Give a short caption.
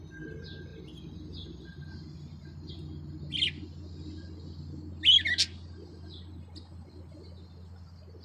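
Pet budgerigars chirping: short, sharp, high chirps, singly and in quick pairs, on and off.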